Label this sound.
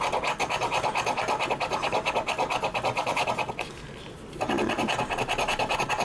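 scratch-off ticket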